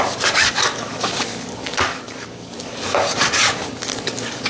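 Knife cutting raw beef sirloin on a cutting board, with sharp knocks and short scrapes of the blade against the board: a few near the start, one about two seconds in, and a cluster a little after three seconds.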